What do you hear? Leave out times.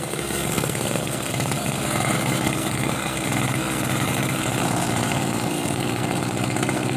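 Two-stroke brush cutter engine starting suddenly and running on steadily, its note shifting a few times. The machine had sat unused for a long time and is being test-run.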